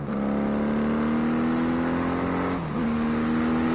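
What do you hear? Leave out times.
Honda Magna V4 motorcycle engine pulling under acceleration, its pitch climbing.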